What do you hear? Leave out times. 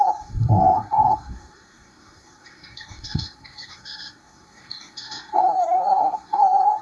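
Diamond dove cooing: soft coos in pairs, each note stepping up slightly in pitch, four pairs in quick succession.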